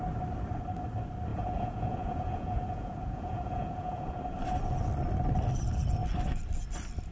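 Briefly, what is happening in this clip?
Wind buffeting an action camera's microphone in a low, uneven rumble, with a steady hum underneath.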